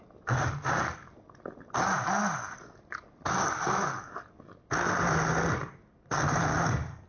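Immersion blender run in about six short bursts of roughly a second each, puréeing a fish broth with pieces of fish and shellfish in a pot. The motor's hum rises and falls in pitch within some bursts as the blade churns through the broth.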